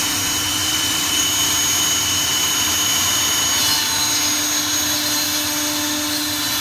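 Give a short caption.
CNC router spindle running steadily with a high whine as a Beast roughing bit cuts through plywood at a fast 600 inches per minute feed.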